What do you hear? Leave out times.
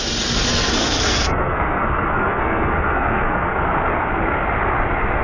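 Steady rush of wind and road noise from a supermoto riding at speed.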